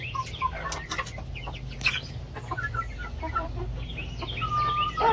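Chickens clucking softly in a scatter of short calls, with one longer, level call near the end.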